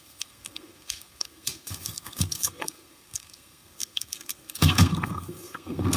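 Small sharp plastic clicks and taps as wheels are snapped onto a Hot Wheels Snap Rides Boneshaker die-cast toy car. About four and a half seconds in, a knock as the car is set down, then its plastic wheels rumble as it rolls across a wooden table.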